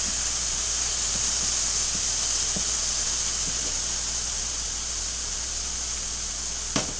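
Marinated sirloin tip steaks and onions with mushrooms sizzling in frying pans, a steady hiss that eases a little over the seconds, as the steaks' second side browns. About six and a half seconds in there is one sharp clack of a utensil against a pan.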